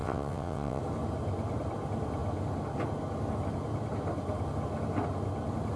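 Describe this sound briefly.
Hoover Visiontech Infinity VTV581NC tumble dryer running its Rapid 40 drying program: a steady motor and fan hum as the drum turns the laundry, with occasional light clicks.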